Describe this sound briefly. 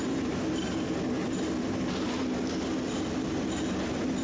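Rotary lead-smelting furnace in operation: the burner firing into the drum and the drum turning give a loud, steady mechanical drone with a low hum, and faint high clicks now and then.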